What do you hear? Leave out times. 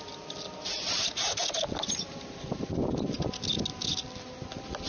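Hands working a rubber bicycle tyre onto a plastic wheel: scattered rubbing, scraping and clicking of rubber against plastic, in uneven bursts.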